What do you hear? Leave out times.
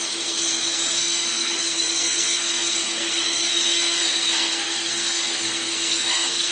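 Angle grinder with a dust shroud running without a break as it grinds thinset mortar off a concrete floor: a steady high grinding hiss over a constant motor hum.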